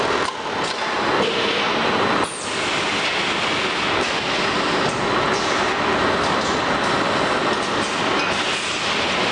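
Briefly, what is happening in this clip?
Automatic woven-bag powder packaging machine running: a loud, steady mechanical clatter and rush of machinery noise, dipping briefly a few times.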